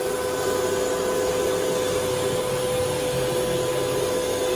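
Blue Elephant 1650 CNC oscillating-knife cutting machine running: a steady rushing whir with a constant high hum.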